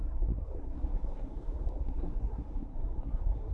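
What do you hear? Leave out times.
Steady low rumble of wind buffeting the microphone over open water.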